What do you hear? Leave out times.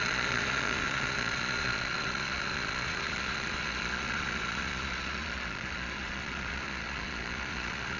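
Paramotor engine and propeller running steadily in flight.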